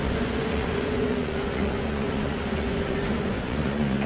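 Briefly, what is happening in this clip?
Log-flume water rushing and churning in the channel around the boat, a steady noise with a low hum running through it.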